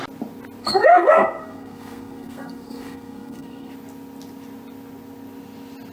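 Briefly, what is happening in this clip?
A run of knocks and rustles from German Shepherds playing with toys.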